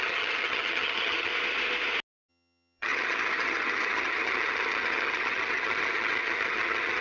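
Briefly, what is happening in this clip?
Mahindra Arjun 605 DI tractor's four-cylinder diesel engine idling steadily, with faint voices in the background.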